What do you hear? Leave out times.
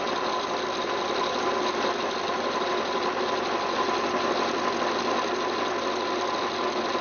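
Drill press running an end mill that side-cuts an aluminum plate held in a cross-slide milling vise: a steady cutting noise with a high whine, going on throughout.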